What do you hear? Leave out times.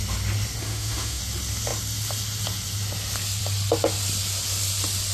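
Eggs with tomato and onion sizzling and being stirred in a frying pan, with a few sharp knocks against the pan.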